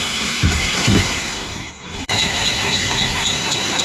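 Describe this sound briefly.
Power drill whining as it bores into a boat cabin's interior panel.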